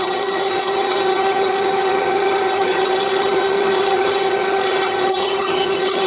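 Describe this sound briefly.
A Maslow CNC's router motor running at a steady high whine as the bit cuts slowly through 1/2 inch CDX plywood.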